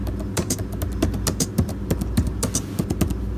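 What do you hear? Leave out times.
Laptop keyboard keys clicking as text is typed, the keystrokes irregular, in short runs with brief pauses.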